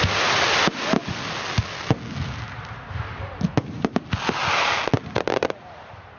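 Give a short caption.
Aerial firework shells bursting.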